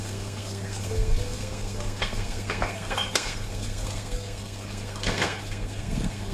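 Aquarium water bubbling and fizzing, with irregular louder crackles, over a steady low hum.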